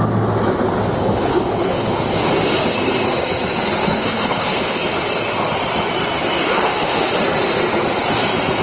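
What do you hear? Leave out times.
Passenger train passing close by on a curve.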